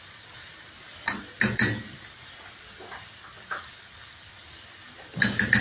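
Spoon knocking against the rim of a stainless steel saucepan as flour is tipped into milk for a béchamel: three sharp knocks about one and a half seconds in, then a quick cluster of taps near the end.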